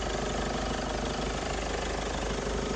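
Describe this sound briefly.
2007 Kia Sportage's 2.7-litre V6 petrol engine idling steadily, heard with the hood open.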